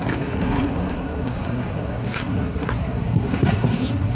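Cardboard tubes handled against a cardboard box: a few light clicks and scrapes of cardboard, bunched in the second half.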